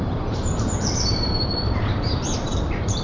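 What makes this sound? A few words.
songbird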